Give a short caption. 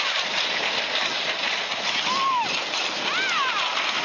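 Steady crackling hiss of wind across open ice.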